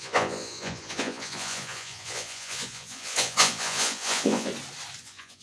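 Irregular knocks, taps and rustling from handling work. There is a sharp knock at the start and another about three and a half seconds in, and the sound dies away just before the end.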